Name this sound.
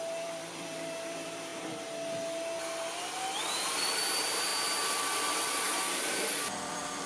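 vacuum cleaner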